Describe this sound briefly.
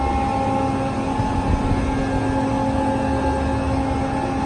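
Ocean Terminator bandsaw running: a steady machine hum with several held tones over a low rumble.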